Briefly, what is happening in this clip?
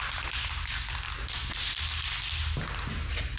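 Rust-Oleum 2X aerosol spray paint can being shaken, the mixing ball rattling fast inside it in long stretches of clicking, over a low steady hum.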